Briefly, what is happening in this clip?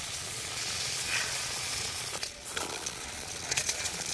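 Pork sizzling on a wire grill over a charcoal fire, a steady sizzle with scattered small pops and crackles.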